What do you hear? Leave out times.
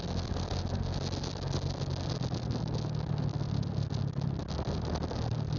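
Motorcycle engine running under way, its pitch stepping up and down with the throttle, over steady wind and road noise.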